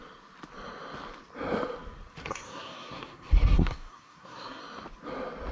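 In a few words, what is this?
footsteps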